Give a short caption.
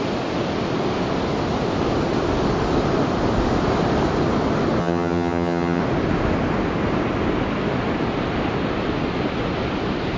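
Surf breaking and washing onto a sandy beach in a steady rush of noise that swells and eases slowly.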